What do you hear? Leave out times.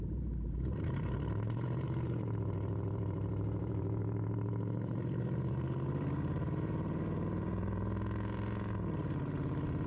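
Exhaust of a 1997 Ford F-150's 5.4 Triton V8 running true dual straight pipes with no catalytic converters, loud as the truck accelerates and drives.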